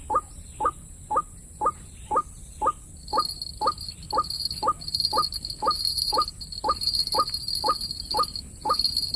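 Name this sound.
waterhen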